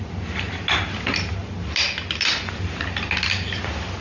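Poles of a Summit ultra light pack-away camp chair being pulled from the frame's hub sockets and knocking together: a run of sharp clinks and clicks, the loudest about two seconds in.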